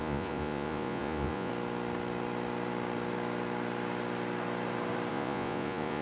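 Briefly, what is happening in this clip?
Steady electrical hum with a stack of buzzing overtones, unchanging in pitch and level throughout, with a few faint low thumps now and then.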